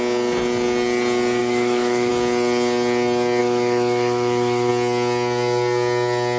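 A ship's horn sounding one long steady blast during a sideways ship launch, over the rush and splash of water as the hull hits the canal.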